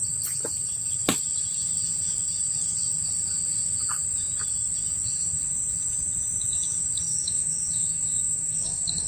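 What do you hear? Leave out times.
Insects keep up a steady, high-pitched drone.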